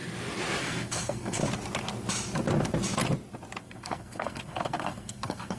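Handling noise: a rustling hiss for the first three seconds or so, with many small clicks and taps scattered through, most of them between two and three seconds in.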